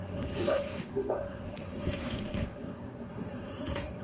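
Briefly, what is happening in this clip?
A magnetic USB cable plug snapping onto its tip in the Icom IC-705's USB port.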